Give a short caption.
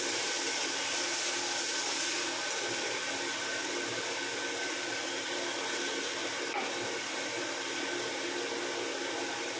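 Ground tomato, green chilli, garlic and ginger paste sizzling in hot oil in a steel kadhai on a gas stove.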